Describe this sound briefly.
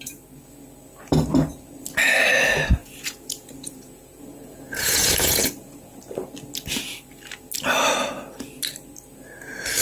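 Close-up eating of stone crab.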